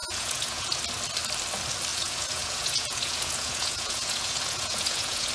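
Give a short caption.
Breaded chicken strips deep-frying in hot oil: a steady bubbling sizzle with scattered crackles, growing louder as more strips are added to the oil.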